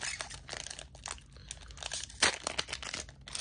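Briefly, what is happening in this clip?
Foil-lined trading card booster pack wrapper being torn open and crinkled by hand: a run of crackling, crinkling noise broken by several sharper, louder rips.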